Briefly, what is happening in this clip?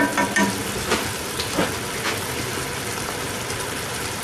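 Soy-sugar dashi broth sizzling and bubbling steadily in a shallow pan of fried fish balls, daikon and carrot.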